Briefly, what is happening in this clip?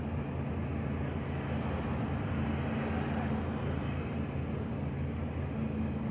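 HGV lorry's diesel engine idling steadily while the truck stands in traffic, heard from inside the cab as an even hum.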